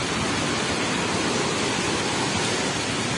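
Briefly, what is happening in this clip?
Steady, even rushing noise of water, with no change in level.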